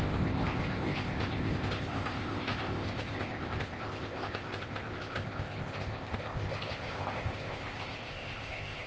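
Steady running water from a fish pond with a low hum underneath, growing slightly quieter toward the end.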